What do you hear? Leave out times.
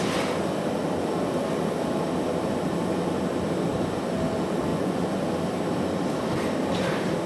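Steady roar of a glassblowing hot shop's gas-fired furnaces and exhaust ventilation, with a few faint clicks scattered through it.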